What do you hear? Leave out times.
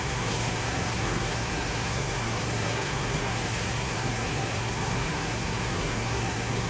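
Water jetter's engine-driven high-pressure pump running steadily: a constant low drone with a hiss over it, unchanging in pitch and level.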